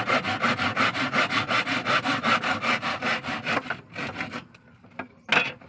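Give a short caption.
Hand saw cutting wooden slats in quick, even back-and-forth strokes. It comes in three runs.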